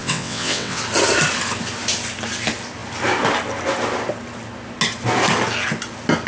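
A person slurping noodles and drinking broth from a steel bowl, with short slurps and sips, then two sharp metallic clinks near the end.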